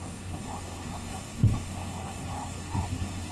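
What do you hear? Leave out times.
Rustling and bumping as someone shifts around on a bed and handles the webcam.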